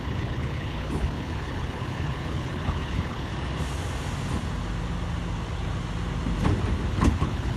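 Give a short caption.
Rear-end loader garbage truck running at the roadside with traffic passing close by, a steady low engine hum.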